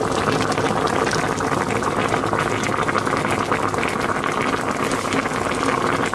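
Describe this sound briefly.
A pot of paksiw na pompano, fish in rice wine vinegar and oil, simmering: a steady bubbling with many small pops.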